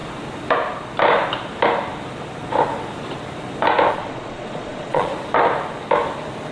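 Dull knocks of a metal six-cup tart tin against the table as puff pastry discs are pressed down into its cups with the fingers: about eight irregular knocks.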